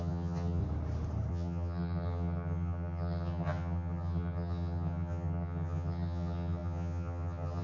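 Steady low machine hum or drone, unchanging, with faint light ticks and rustles over it.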